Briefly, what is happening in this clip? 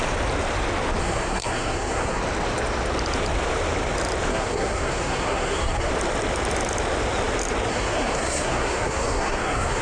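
River water rushing steadily over rocks, with a few brief sharp clicks.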